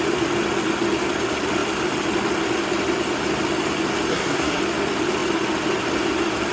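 Water boiling hard in a stainless steel pot on an induction cooker running at maximum power, together with the cooker's cooling fan: a steady, unbroken hum with bubbling. The cooker is heating at full power again after its repair for insufficient heating power.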